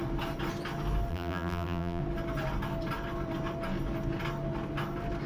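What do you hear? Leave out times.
New Holland TD110 tractor's diesel engine running steadily under load while pulling a cultivator, heard from inside the cab. A steady hum runs throughout with constant rattling.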